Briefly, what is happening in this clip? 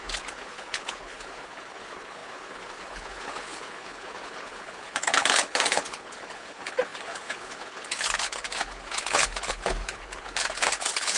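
Crinkling and crackling of a cardboard snack box and its foil inner bag being opened and torn, in a few separate bouts, over the steady patter of rain on the camper.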